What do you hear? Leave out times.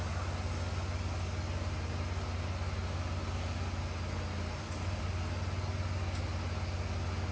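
Gas-engine pressure washer rig running steadily, a constant low engine hum.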